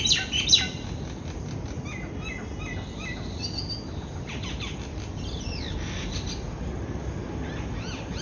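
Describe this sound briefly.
Common myna calling.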